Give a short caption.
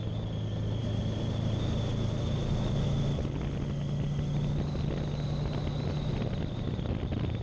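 Motorcycle engine running at a steady cruise under a rush of wind noise.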